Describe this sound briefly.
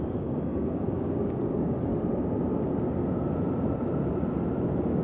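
Munich U-Bahn Type C train accelerating away from a station, heard from inside the car.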